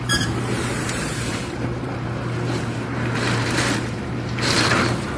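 Storm wind and rain beating against a screened window, the rushing noise swelling in three gusts, with a couple of sharp taps on the window.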